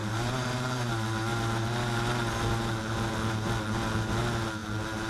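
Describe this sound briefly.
Small multirotor drone's electric motors and propellers, heard from its onboard camera.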